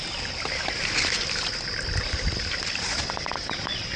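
Bamboo-slat fish trap being lifted and handled: faint rustling, then a quick run of sharp clicks and knocks about three and a half seconds in.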